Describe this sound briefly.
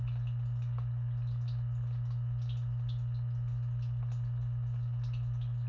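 Steady low hum from a running dishwasher, heard from inside the tub, with scattered drips and small ticks of water.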